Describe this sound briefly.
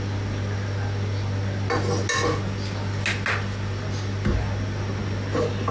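Scattered clinks and knocks of kitchenware as a plastic cooking-oil bottle is handled at a wok, about eight sharp separate ones, over a steady low hum.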